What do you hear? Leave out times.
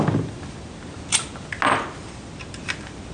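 Small steel hand tools and parts clinking and clattering on a workbench as they are picked up and handled.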